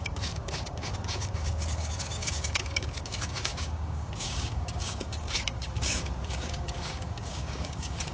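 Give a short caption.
Palette knife scraping and dabbing oil paint onto a painting board: irregular short scratchy strokes, over a steady low hum.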